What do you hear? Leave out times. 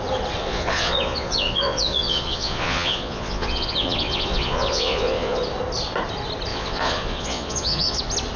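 Birds chirping and singing.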